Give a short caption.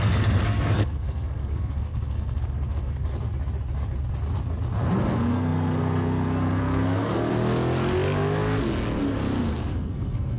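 Big-block drag car engine running loud.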